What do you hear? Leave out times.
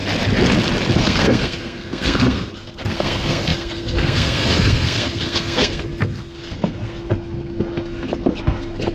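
Yamaha 115 outboard motor running steadily under a string of zipping, rustling and scraping sounds as an insulated fish bag is opened and fish are handled on the fibreglass deck.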